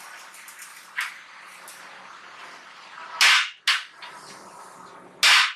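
Two loud, sharp hammer blows about two seconds apart, the first followed closely by a lighter knock, over a faint steady background.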